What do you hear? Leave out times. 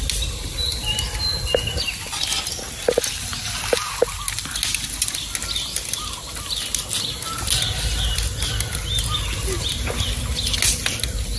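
Metal skewers clicking and tapping now and then against a steel wok as pieces of vegetable are threaded onto them, with birds chirping in the background.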